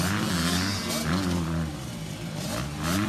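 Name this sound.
dirt bike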